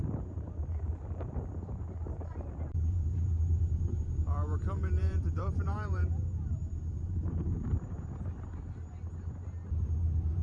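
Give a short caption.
Wind buffeting the microphone on a ferry's open deck over a steady low rumble, with voices heard briefly now and then.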